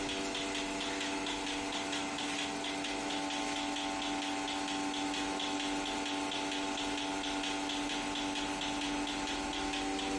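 Portable bucket milking machine running on a cow: the electric vacuum pump's steady hum, with the pulsator's fast, even ticking over it.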